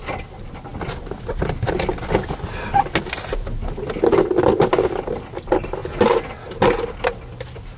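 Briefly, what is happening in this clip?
Rummaging in a clear plastic storage box: scattered knocks, clicks and rustles of plastic containers being handled.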